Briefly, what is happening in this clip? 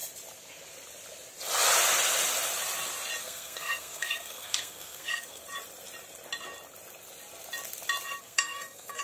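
Tadka of hot oil and fried onions poured into a pot of mutton dal gosht.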